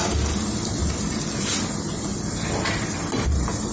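Bottle-gourd koftas frying in oil on a very low flame, a faint steady sizzle, with a few light clicks of a steel slotted spoon against the kadhai.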